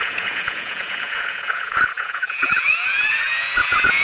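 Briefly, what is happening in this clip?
Motors of a radio-controlled OV-10A Bronco model running while it rolls on the runway.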